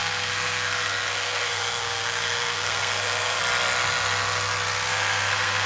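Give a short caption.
A rotating round-head electric toothbrush buzzing steadily while a cat bites and licks the spinning brush head. The tone shifts slightly a couple of times as the head's load changes.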